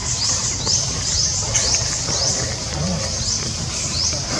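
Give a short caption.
Forest ambience.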